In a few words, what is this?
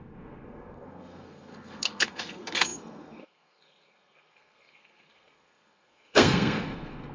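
rifle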